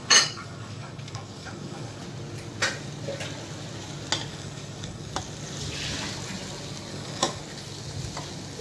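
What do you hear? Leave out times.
Onions and spice powders frying in oil in a stainless steel pot, sizzling steadily while a steel ladle stirs them.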